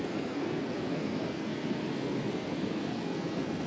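Steady rushing ambience of sea surf and wind on the open beach, even and unbroken, with no distinct events.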